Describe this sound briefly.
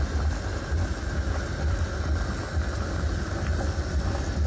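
Pot of chicken and vegetable soup boiling hard on a stovetop: a steady bubbling with a low rumble underneath.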